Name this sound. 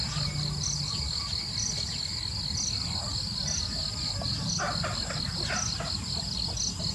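insects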